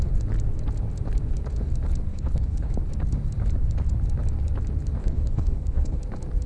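A dog's overgrown toenails clicking on the pavement as it trots, a fast, even run of sharp clicks, several a second, over a steady low rumble.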